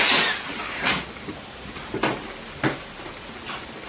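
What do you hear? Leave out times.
A plastic snake tub sliding along an aluminium rack shelf.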